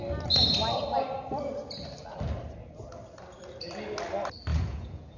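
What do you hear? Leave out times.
Basketball game in a gym: a ball bouncing on the hardwood court amid indistinct shouts and chatter from players and spectators, echoing in the large hall.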